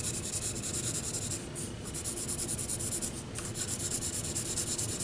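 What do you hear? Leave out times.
Graphite pencil shading on paper: rapid back-and-forth scratchy strokes, briefly pausing a couple of times.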